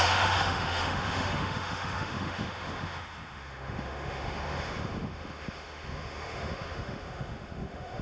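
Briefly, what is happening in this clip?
Caterpillar Challenger MT755B rubber-tracked tractor's diesel engine working under load while pulling a cultivator, with a steady low hum.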